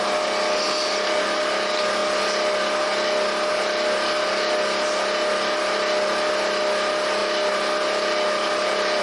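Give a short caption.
Steady faint background hum and hiss with a constant thin tone, unchanging throughout.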